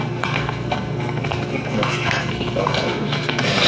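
Scattered light taps and clicks of a glass candle jar and its cardboard box being handled, irregularly spaced a second or so apart, over a steady low hum.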